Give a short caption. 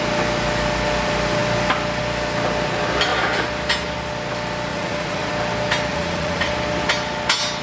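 Scattered sharp metal knocks and clanks from a snap-on dual wheel's clamps and hooks being fitted against a tractor rim.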